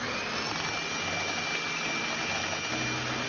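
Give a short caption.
Electric hand mixer whipping egg whites and sugar into meringue in a stainless steel bowl.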